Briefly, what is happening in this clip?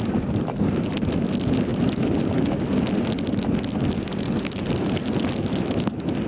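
Wind buffeting the microphone.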